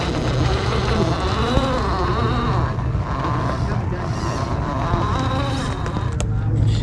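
Whine of the Axial SCX10 III RC crawler's brushed 540 motor and gears as it crawls over rocks, the pitch rising and falling with the throttle.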